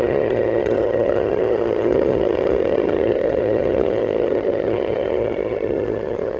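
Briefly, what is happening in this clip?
Boosted Mini X electric skateboard cruising on asphalt: a steady rolling noise from the wheels on the road with a faint high motor whine.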